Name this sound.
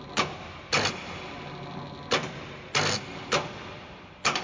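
contactor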